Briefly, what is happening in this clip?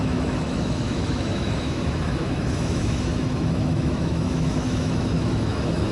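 ZXJ-919-A fiber stuffing machine running during a test: a steady, loud whir from its fan and motor, with a constant low hum underneath.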